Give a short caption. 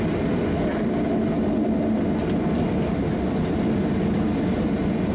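Steady cabin noise inside a Boeing 737-800: its CFM56-7B jet engines running with a constant low rumble and a few faint steady tones over it.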